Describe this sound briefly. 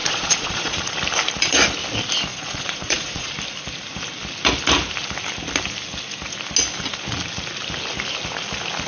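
Matar paneer gravy bubbling at a steady boil in a pan, a constant hissing bubble.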